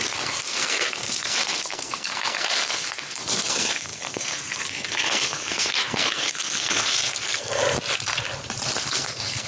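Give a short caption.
Footsteps crunching through dry leaf litter and undergrowth, with brush rustling against the body, in a steady irregular crackle.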